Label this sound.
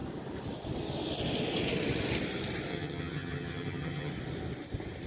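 ambient noise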